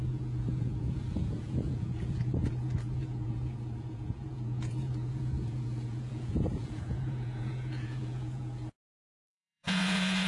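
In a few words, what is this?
car engine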